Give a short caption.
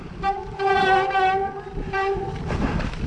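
Mountain bike disc brakes honking under braking, wet from heavy rain: two long, steady horn-like tones.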